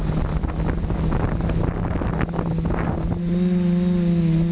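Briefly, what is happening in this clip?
Multirotor drone's electric motors and propellers humming, with a steady high whine above.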